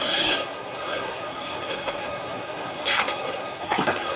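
Paper pages of a printed booklet being turned by hand: two short swishes, about three and four seconds in, with faint paper handling between.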